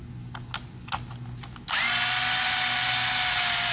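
Cordless electric screwdriver backing out a screw from a plastic receiver box. A few small clicks of handling come first; about two seconds in, the motor spins up with a short rise in pitch and runs with a steady whine until the end.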